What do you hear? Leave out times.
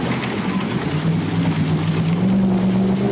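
An off-road SUV's engine running hard, its pitch rising and falling as it revs, under a loud rushing hiss.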